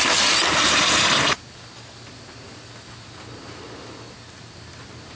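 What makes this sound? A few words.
quenching steel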